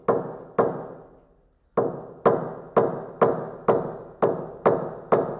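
Paintless dent repair hammer tapping on a car's sheet-metal body panel, knocking down high spots of the dent. Sharp taps about two a second, each ringing briefly: three, a pause of about a second, then a steady run of about a dozen more.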